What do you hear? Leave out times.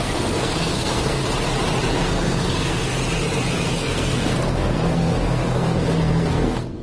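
Automatic car wash machinery, heard from inside the car.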